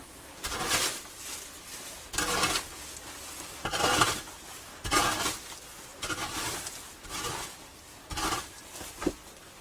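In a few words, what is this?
handling noise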